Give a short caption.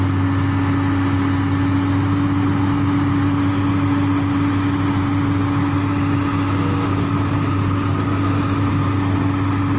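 Komatsu PC crawler excavator's diesel engine running at a steady speed as the machine climbs onto a flatbed trailer, a constant low drone with an unchanging hum.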